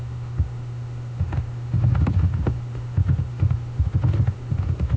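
Computer keyboard typing: clusters of quick keystrokes starting about one and a half seconds in, over a steady low electrical hum.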